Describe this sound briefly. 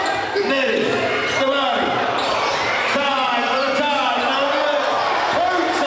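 Crowd in a gym shouting and talking over a live basketball game, with a basketball dribbled on the hardwood court, echoing in a large hall.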